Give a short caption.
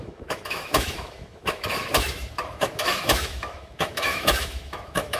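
A diesel pile hammer on a guided-rod leader firing and driving a concrete pile, a steady even rhythm of sharp heavy blows, over the low drone of the crawler rig's engine.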